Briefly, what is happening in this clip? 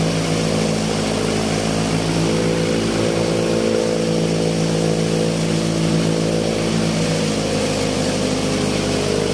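Heavy-duty 3+4-blade chaff cutter running steadily under power.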